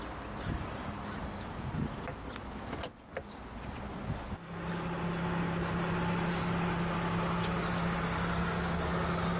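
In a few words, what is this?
access lid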